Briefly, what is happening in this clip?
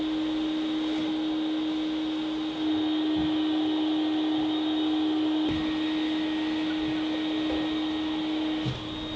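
A vacuum cleaner with a long hose running steadily.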